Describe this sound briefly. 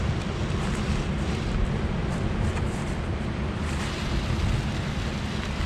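Axial SCX10 III 1/10-scale RC rock crawler's brushless motor and geared drivetrain whining, the pitch rising and falling repeatedly as the throttle changes, over a steady rushing noise.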